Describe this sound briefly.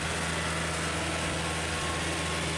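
Yanmar tractor's diesel engine running steadily while driving steel cage wheels through paddy mud.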